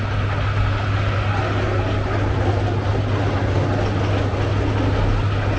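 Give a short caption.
A small family roller coaster train passing close by on a curve.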